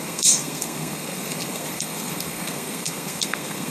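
Lever-operated push-in wire connector clicking as its levers are snapped and wires are worked into it: one sharp click about half a second in, then several fainter clicks and ticks.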